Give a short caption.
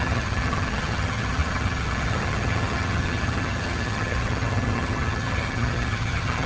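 Airbus AS350 helicopter's single turboshaft engine and rotor running, a loud, steady low rotor beat under a thin high turbine whine.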